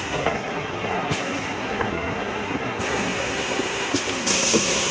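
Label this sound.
foil transfer machine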